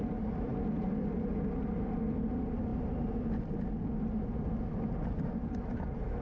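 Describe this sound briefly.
Steady wind and rolling noise of a bicycle being ridden at speed, a loud low rumble with a steady hum over it.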